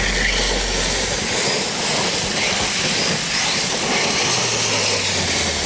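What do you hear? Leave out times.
X-Ray 808e 1/8-scale brushless electric buggy on a 5S LiPo driving hard over dirt and dry leaves: the motor's whine rises and falls with the throttle over a steady rush of tyres and loose dirt.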